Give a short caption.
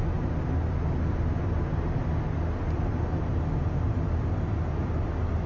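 Steady low drone of a CNG-fuelled Renault car's engine and road noise, heard from inside the cabin while cruising at highway speed.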